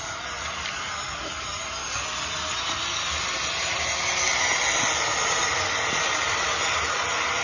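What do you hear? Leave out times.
Small electric motor and gearbox of a six-wheeled WPL B16 RC truck whining steadily as it crawls through mud and water.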